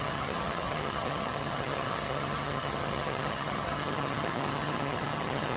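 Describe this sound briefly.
A steady whirring noise with a constant tone runs throughout, with faint light scratches from a stiff-bristled brush picking at paint on a plastic model.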